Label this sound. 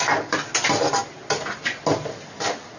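spatula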